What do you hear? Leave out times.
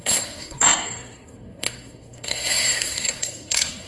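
Metal hand tools being handled and set down on a workbench: a string of sharp clicks and clanks, one ringing briefly.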